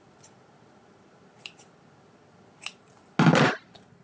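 Scissors working on seam-binding ribbon: a few faint snips and clicks, then a loud, short burst of noise about three and a half seconds in.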